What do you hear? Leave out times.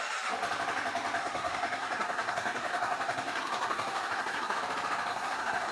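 2022 Kawasaki KLR 650 Adventure's single-cylinder engine, recorded loud and close.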